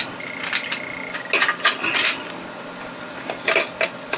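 Handling clatter of an LNB skew bracket being fitted onto a C-band LNB: a few scattered hard clicks and knocks, in two short clusters about one and a half seconds in and near the end.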